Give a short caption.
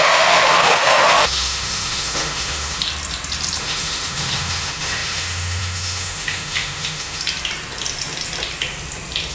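Hot oil in a kadai sizzling loudly and spitting after salt water is poured over frying potato chips.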